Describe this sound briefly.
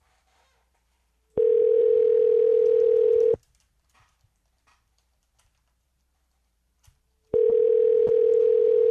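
Telephone ringback tone of an outgoing call placed through Google Voice, ringing unanswered.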